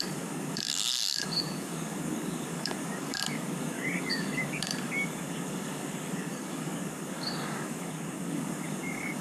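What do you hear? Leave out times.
Wild birds chirping and singing.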